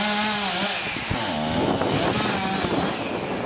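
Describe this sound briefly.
Petrol chainsaw cutting through a fallen tree, its engine revving up and falling back in repeated swells.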